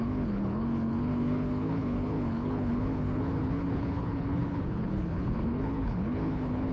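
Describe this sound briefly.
Dirt late model race car's V8 engine heard from inside the cockpit, running at moderate revs, its pitch dipping and rising again and again as the throttle is eased off and back on.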